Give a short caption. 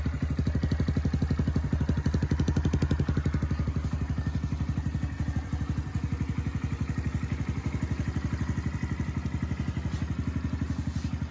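2018 Honda Grom's 125 cc single-cylinder four-stroke engine breathing through a Yoshimura full exhaust with carbon muffler, idling steadily.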